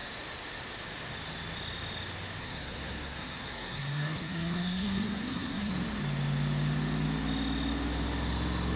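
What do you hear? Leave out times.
Exhaust of a 2000 Chevrolet Silverado's 4.8 L V8, its muffler emptied of fiberglass packing, accelerating hard past the microphone.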